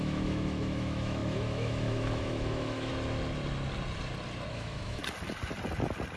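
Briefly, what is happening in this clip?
Small outboard motor on an inflatable dinghy running steadily at speed while towing a kayak.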